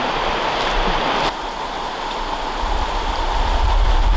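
Shallow river running over rocks: a steady rush of water. The sound steps down suddenly about one and a half seconds in, and a low rumble builds in the second half.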